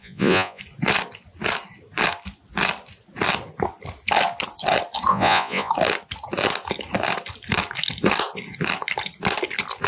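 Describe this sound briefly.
Close-miked chewing of raw Styela plicata (warty sea squirt).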